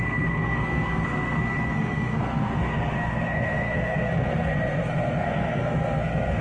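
Parked car engines idling steadily: an even low rumble with a thin, steady high-pitched tone running over it.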